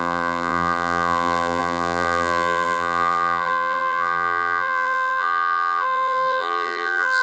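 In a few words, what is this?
ambulance siren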